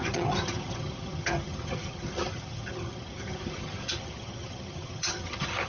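A handful of sharp, isolated clicks and light knocks, spaced about a second apart, the loudest near the end: a power cord being plugged into a Monoprice Select Mini 3D printer and its power switch being flicked on.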